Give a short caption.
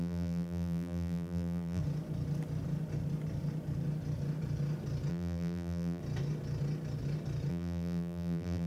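Ariens Deluxe snow blower's single-cylinder engine running steadily: a low hum with a fast, even pulse.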